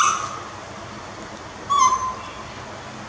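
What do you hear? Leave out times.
Baby macaque giving short, high, fluttering calls.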